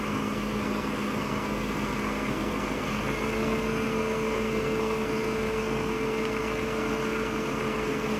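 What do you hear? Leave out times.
Heavy diesel engine of earthmoving machinery running steadily.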